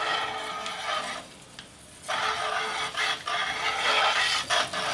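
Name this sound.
band saw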